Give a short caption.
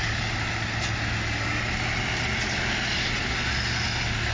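Plasser & Theurer Unimat 08-475 4S-R track tamping machine running, its diesel engine giving a steady low drone, with faint clanks now and then.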